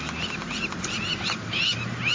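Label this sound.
animal call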